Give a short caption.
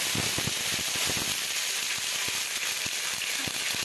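Hot tadka of oil, mustard seeds, green chillies and curry leaves sizzling hard in a steel kadai as water goes in and a ladle stirs it: a loud steady hiss full of crackling, spitting pops.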